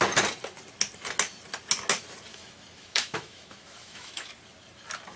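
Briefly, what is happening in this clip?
Workshop handling noises: scattered clicks, knocks and clatter of metal parts as a router is fitted into a bench-top router table.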